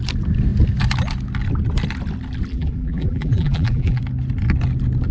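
Choppy lake water slapping against a kayak hull under a steady low wind rumble. Irregular clicks and knocks come from a fish and a lip-grip scale being handled on the kayak.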